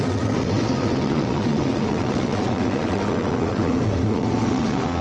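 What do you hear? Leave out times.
High Speed Train sets passing at speed: a steady rumble of wheels on rail with a low diesel drone that fades away.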